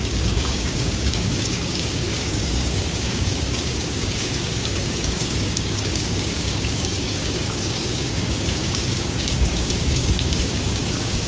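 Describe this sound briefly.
Steady rain falling, with a dense patter of individual drops and a low rumble of thunder underneath that swells slightly now and then.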